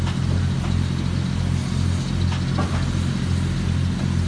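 Steady low mechanical rumble, like machinery running, that swells and dips about twice a second, with a few faint clicks over it.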